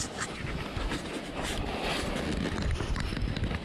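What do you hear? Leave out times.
An English springer spaniel puppy panting as it pulls hard on a bungee lead, over a steady rustle of footsteps swishing through long grass with small clicks and low thumps.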